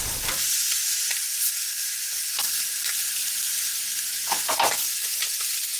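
Halloumi cheese sizzling faintly in a dry nonstick frying pan, a soft steady hiss, with a few light clicks of the metal tongs against the pan about two and a half seconds in and again near the end.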